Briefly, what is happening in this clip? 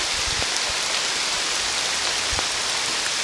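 Steady rain falling, an even hiss with a few sharp drop ticks.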